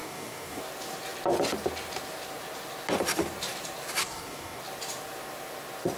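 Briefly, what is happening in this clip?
Wooden blocks being picked up, set down and slid on a tabletop.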